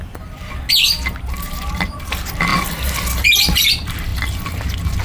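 Wet squelching and scraping of sambal being worked in a stone mortar, lime juice squeezed in by hand and the chilli paste mixed with a stone pestle. There are two louder short bursts, about a second in and again past three and a half seconds.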